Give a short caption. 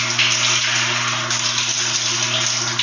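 Shower water spraying from a showerhead and splashing, a steady hiss with uneven splashes. A steady low hum runs underneath.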